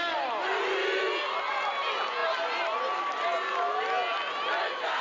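Crowd in stadium bleachers: many voices talking and shouting over one another, with a longer held call in the middle.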